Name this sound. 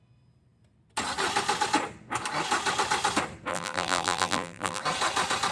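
car engine cranking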